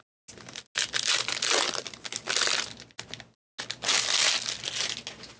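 Trading-card packs and their wrappers crinkling and rustling as they are handled, in three separate bursts.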